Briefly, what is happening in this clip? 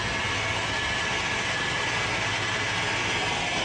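Electric hot air gun blowing steadily while it warms a knife blade before heat treatment.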